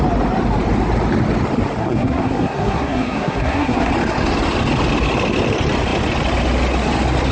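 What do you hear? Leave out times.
Steady low rumble of city traffic and vehicle noise, with no single event standing out.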